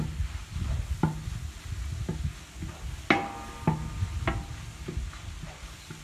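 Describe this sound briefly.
Spatula scraping and knocking against a large aluminium kadai while shredded cabbage, carrot and beans are stir-fried, one stroke ringing briefly.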